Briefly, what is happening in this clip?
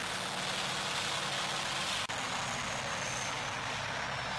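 Tatra 815 6x6 trial truck's diesel engine running hard under load as the truck climbs a steep dirt slope, with a high whistle that slowly falls in pitch over the engine noise.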